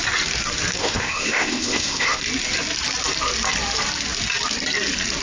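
Soondae bokkeum sizzling on a flat metal griddle tray while metal spatulas toss and stir it, with irregular scrapes and clinks of the spatulas against the tray over a steady sizzle.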